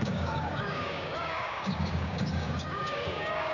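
Basketball dribbled on a hardwood arena court, with sharp ball bounces over a steady arena crowd noise.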